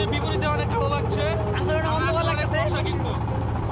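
Men talking in Bengali over the steady low drone of a boat engine.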